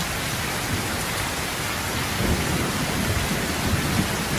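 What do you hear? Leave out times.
Steady heavy rain pouring, with thunder rumbling low several times.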